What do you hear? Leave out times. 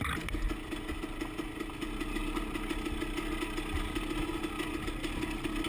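Dirt bike engine running low and steady, with a scattering of sharp knocks and clacks.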